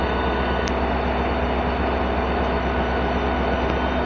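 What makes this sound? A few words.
train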